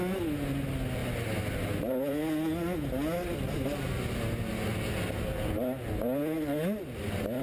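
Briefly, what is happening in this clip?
KTM 125 SX two-stroke motocross engine revving hard under a riding load, its pitch climbing and falling back again and again as the throttle is opened and rolled off.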